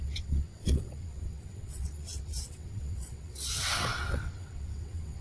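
Pig-tailed macaque eating fruit: scattered short wet mouth clicks as it chews, and a short breathy exhale about three and a half seconds in, all over a low steady rumble.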